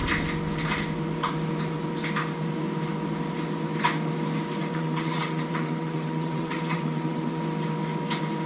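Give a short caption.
Kitchen handling sounds: light clinks, taps and knocks of utensils and pots being worked at a counter, over a steady low hum. A few heavier thumps stand out.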